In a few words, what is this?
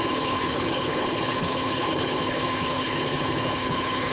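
electric mixer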